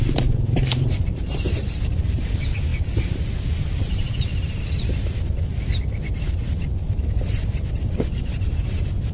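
Rural ambience with a steady high-pitched insect drone and five or six short falling bird chirps. Beneath them is a low rubbing rumble from the camera being handled.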